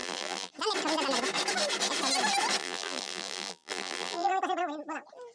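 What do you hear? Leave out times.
A hand woodworking tool worked along a wooden plank in three long rasping strokes, with short pauses between them.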